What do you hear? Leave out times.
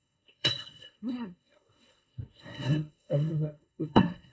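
Cutlery on a plate during a meal.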